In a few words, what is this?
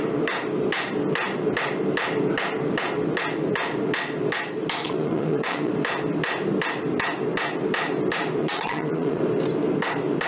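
hammer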